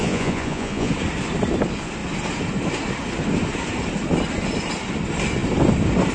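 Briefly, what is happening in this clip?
Pakistan Railways passenger coaches rolling past, their wheels clacking over the rail joints with a steady rumble.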